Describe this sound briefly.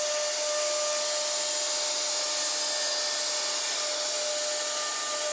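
CNC router spindle running and cutting a wooden board: a steady high hiss, with a whine whose tones fade in and out as the bit moves through the wood.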